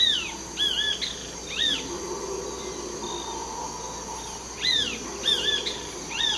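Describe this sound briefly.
Distant red howler monkeys roaring in a low drone that swells and fades in long waves. Birds call in clusters of short falling chirps over it, and insects trill steadily.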